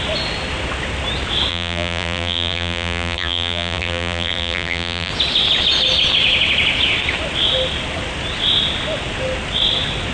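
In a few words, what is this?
bird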